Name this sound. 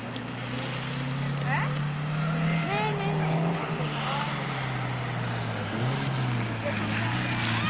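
rally car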